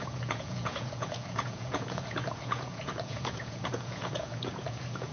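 Irregular soft wet clicks and smacks, a few a second, from a Boxer mother mouthing and licking her two-week-old puppy, over a steady low hum.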